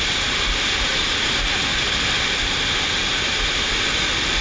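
Ocean surf breaking and foaming over a rocky shore: a steady, even rush of water noise, with small irregular low bumps from wind on the microphone.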